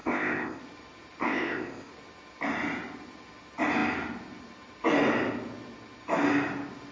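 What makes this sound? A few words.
breathing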